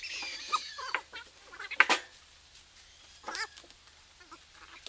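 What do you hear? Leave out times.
Timber logs knocking against each other as they are handled and set down: several sharp wooden knocks at uneven intervals.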